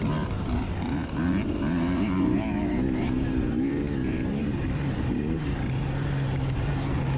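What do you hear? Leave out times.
Dirt bike engine running under load close up, its pitch rising and falling with the throttle.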